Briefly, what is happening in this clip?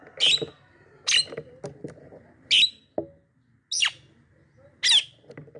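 Javan myna (jalak kebo) calling in full voice.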